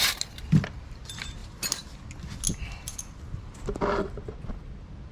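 Metal bike-rack parts and bolts clinking and rattling as they are handled. There is a loud rattle at the start, a dull thud about a second in, another rattle around four seconds in and a sharp knock soon after.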